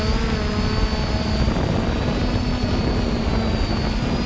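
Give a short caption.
3DR Iris+ quadcopter's electric motors and propellers humming steadily with a high whine, heard from the camera on the drone under a heavy low wind rumble.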